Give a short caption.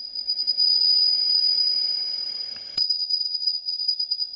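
A CatEye brass-domed bicycle bell rung by its striker.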